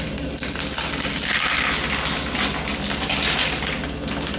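Parchment paper being peeled off the bottom of a baked sponge cake: soft crinkling and crackling, strongest about one and a half seconds in, then thinning out.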